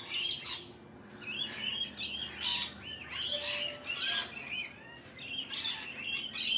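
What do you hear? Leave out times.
A mixed flock of feeding birds, rainbow lorikeets and noisy miners among them, calling all at once: a dense run of harsh, high squawks and chirps that comes in loud spells with brief lulls.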